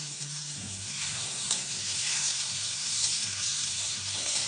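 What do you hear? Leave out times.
Chopped onions and carrot strips sizzling in hot oil in a steel wok, stirred with a metal spatula that scrapes and taps against the pan.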